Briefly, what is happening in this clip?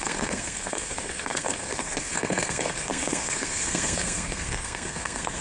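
Light drizzle pattering steadily.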